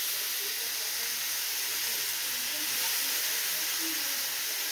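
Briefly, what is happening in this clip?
Vegetables frying in hot oil in a kadai: a steady, loud sizzle.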